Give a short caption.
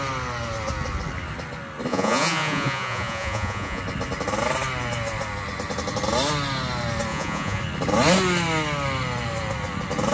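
Yamaha youth dirt bike engine running on its stand, revved with about six quick throttle blips, each rising sharply in pitch and falling back to idle.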